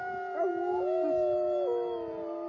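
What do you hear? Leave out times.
A wolfdog howling in long drawn-out howls that step up and down in pitch.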